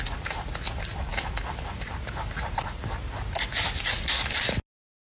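A rabbit crunching and chewing a bite of crisp green apple: a dense run of crunches that grows louder near the end, then cuts off suddenly about four and a half seconds in.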